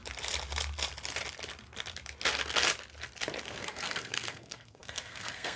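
Foil snack packet crinkling in irregular bursts as it is cut open with scissors and handled, and a small plastic bag of balloons is pulled out of it. The loudest crinkle comes a little before halfway through.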